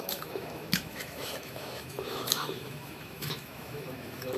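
A child chewing a mouthful of food, faint, with a few short wet mouth clicks scattered about a second apart.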